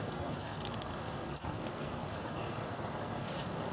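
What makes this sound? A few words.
northern cardinal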